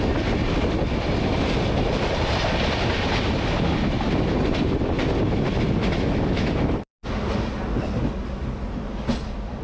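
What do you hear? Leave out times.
Express train's coaches running at speed: loud, steady running noise with the wheels clattering over rail joints and points, heard from an open coach door.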